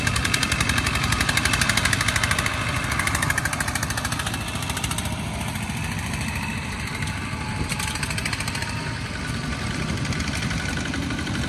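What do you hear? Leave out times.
Single-cylinder diesel engines of two-wheel walking tractors running steadily under load as they pull loaded trailers through deep mud, with a fast, even firing beat.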